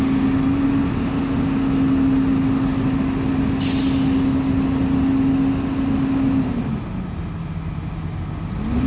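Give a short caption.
Utility truck engine held at a raised, steady speed, running the hydraulic boom.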